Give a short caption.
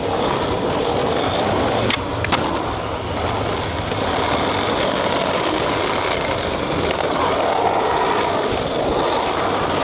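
Skateboard.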